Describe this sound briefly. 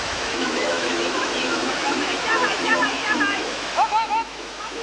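Whitewater rushing steadily down a rocky slalom course.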